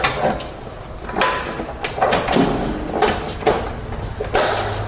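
A series of sharp metal clanks and knocks, about seven in five seconds, from the rigging hardware of a loudspeaker dolly being handled. The last one, near the end, is the loudest.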